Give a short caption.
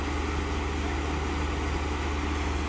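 Heavy diesel engines idling steadily with a deep drone, from a Volvo soil compactor being loaded onto a self-loader truck.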